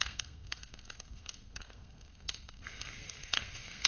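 Recorded campfire crackling: irregular sharp pops and snaps over a low rumble. About three seconds in, a fireplace recording joins it and adds a steady hiss.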